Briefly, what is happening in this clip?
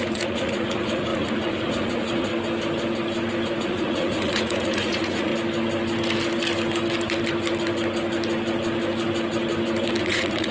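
A steady machine hum, unchanging throughout, with now and then a brief crinkle of plastic biscuit wrappers being handled.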